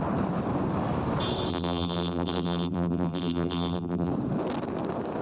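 Car driving on a wet road: a steady rush of road and wind noise that starts abruptly just after the beginning. A high-pitched tone sounds in several short stretches in the middle.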